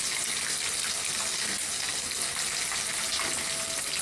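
Chicken pieces frying in hot oil in a pan, sizzling steadily with small crackles, while a wooden spatula stirs and turns them.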